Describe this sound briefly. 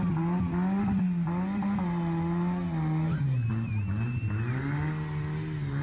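Homemade race tractor's engine running hard and revving up and down as it drives the course.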